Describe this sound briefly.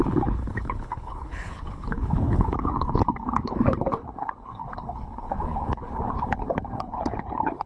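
Muffled underwater noise of river water and gurgling air bubbles, picked up through a GoPro's waterproof housing, with scattered clicks and knocks.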